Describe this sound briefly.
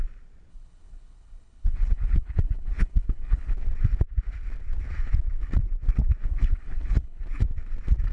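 GoPro strapped to a running dog's back, jostled with every stride: rapid, irregular knocking and rubbing over a low rumble.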